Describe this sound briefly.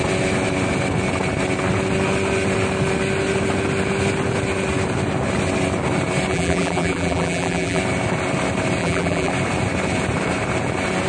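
Motor of a wooden longboat running at a steady cruising speed, holding one even pitch, over a steady rush of water and wind.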